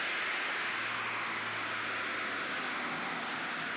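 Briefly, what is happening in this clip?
Steady rushing street-traffic noise.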